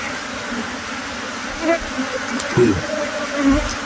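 A swarm of honeybees clustered on a tree branch buzzing faintly, with a few bees passing close by in brief, louder hums.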